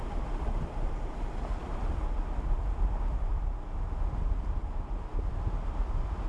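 Wind buffeting the camera microphone outdoors: a loud, uneven low rumble that gusts up and down, with a hiss above it.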